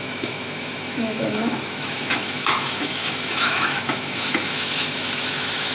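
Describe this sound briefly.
A metal spoon stirs chopped banana and sugar in a nonstick saucepan on the stove, scraping and clinking against the pan.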